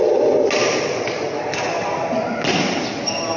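Badminton rackets striking a shuttlecock in a drive rally: sharp cracks about half a second in and again near two and a half seconds in, each ringing briefly in the hall. A short voice call with falling pitch is the loudest sound, right at the start.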